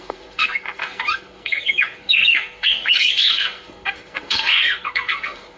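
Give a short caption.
Budgerigar chattering and warbling in quick, scratchy runs of chirps and squawks broken by short pauses.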